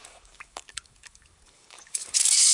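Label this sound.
water sloshing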